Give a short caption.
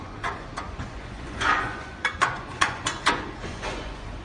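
A dozen or so irregular metal clicks and clinks from handling screws and laser-tube holder parts as a laser tube is fitted and its holder tightened on a laser cutter.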